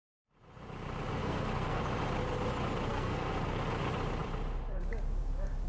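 Half a second of silence, then a narrowboat's engine fades in, running steadily with a rushing noise over a low rumble. About a second before the end it gives way to a steadier low engine hum.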